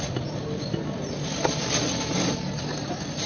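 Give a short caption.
Fingers squeezing and mashing wet tamarind pulp in a little water against the bottom of a stainless steel pot.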